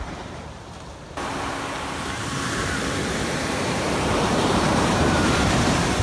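Waves breaking on a beach, with wind on the microphone: the surf noise jumps louder about a second in and swells to its loudest near the middle. A steady hum joins near the end.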